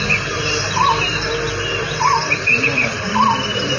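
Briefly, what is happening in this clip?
Forest birds calling.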